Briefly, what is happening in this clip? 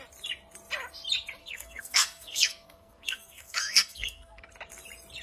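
Budgerigar chattering: a fast, continuous run of short chirps and warbles.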